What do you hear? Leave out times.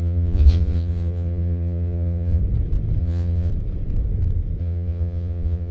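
Cabin noise of a Subaru Forester 2.0XT with a turbocharged flat-four engine, driving on a snowy road. The engine and tyres make a steady, heavy low rumble that swells and eases a little.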